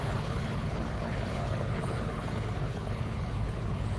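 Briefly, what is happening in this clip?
Street traffic: motor scooters and cars passing, a steady engine and tyre rumble that is heaviest in the low end.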